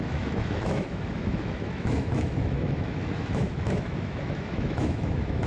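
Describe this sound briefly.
Aerial firework shells bursting in a dense, continuous barrage of booms and sharp cracks.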